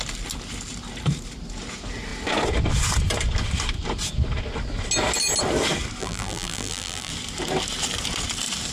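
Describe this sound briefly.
Metal tools and engine parts clicking and clinking while a new timing belt and tensioner are fitted by hand.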